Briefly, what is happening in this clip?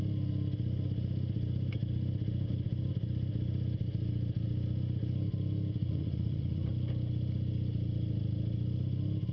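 Car engine running at a steady low rumble close to the microphone as the car rolls at low speed.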